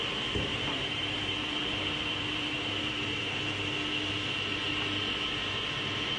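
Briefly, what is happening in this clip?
Defect-cutting cross-cut saw running with a steady whine.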